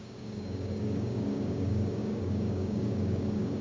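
Propeller engines of bombers in flight, a steady low drone that fades in over about the first second and then holds level.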